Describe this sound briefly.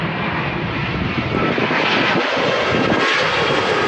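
Jet airliner's engines on landing, a steady rushing jet noise.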